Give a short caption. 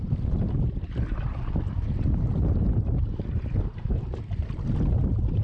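Wind buffeting the microphone in a steady headwind, over the splashing of a kayak paddle dipping into choppy water in uneven surges.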